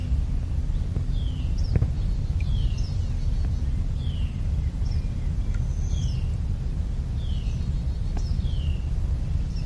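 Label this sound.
bird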